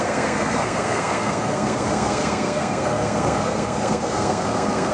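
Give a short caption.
TOS MCSK 8 vertical turning lathe running its clamping table, a steady loud mechanical drive noise.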